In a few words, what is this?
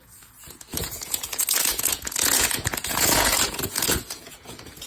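card pack wrapper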